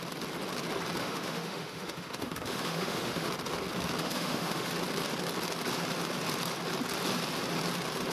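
Heavy thunderstorm downpour pelting a car, heard from inside as a steady dense hiss that grows heavier about two seconds in.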